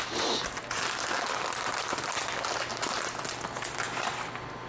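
A plastic packet of fat-free cheese crinkling and rustling as it is handled and the cheese is tipped out to be weighed, a dense crackle of small clicks that stops near the end.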